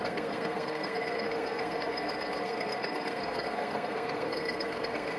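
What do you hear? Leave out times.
Mechanical metal lathe running steadily under a cut, a steady whine of several tones over the machine's rattle, as the tool turns a steel workpiece.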